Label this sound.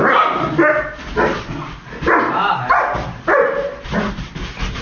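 dog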